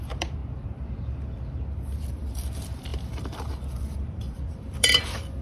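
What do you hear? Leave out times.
Hands mixing fertilizer into potting soil in plastic pots.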